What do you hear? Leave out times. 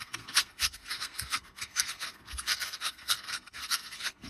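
4x4 Rubik's cube being turned rapidly by hand: a dense, unbroken run of small plastic clicks and scraping as its layers rotate.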